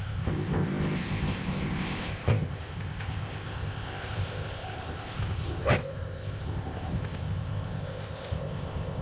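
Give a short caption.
Caterpillar 259 compact track loader running and working, its diesel engine steady under load, with a handful of sharp clanks scattered through.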